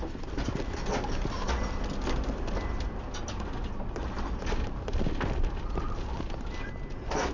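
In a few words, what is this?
police siren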